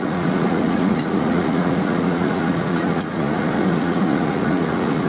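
Steady whooshing of a running fan, with a few faint metallic clinks as a steel anvil ruler and its clip are handled on the anvil.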